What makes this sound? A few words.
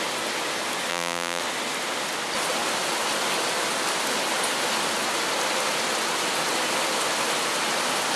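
rain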